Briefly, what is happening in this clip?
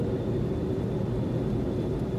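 Airliner cabin noise: a steady low rumble of engines and airflow.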